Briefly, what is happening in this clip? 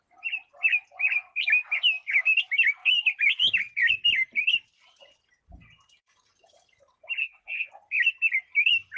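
Red-billed leiothrix singing.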